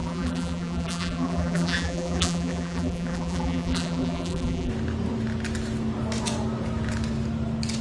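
Paper cupcake liners crinkling and clicking as they are pulled apart from a stack and dropped into metal muffin tins, in short irregular ticks. Under them runs a steady low mechanical hum.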